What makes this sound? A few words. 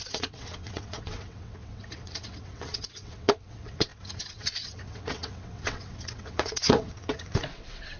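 shotgun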